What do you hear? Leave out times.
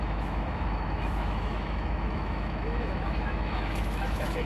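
A large vehicle's engine idling steadily, a constant low rumble.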